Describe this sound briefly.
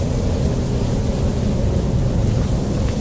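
Strong wind blowing across the microphone: a steady, loud low rumble.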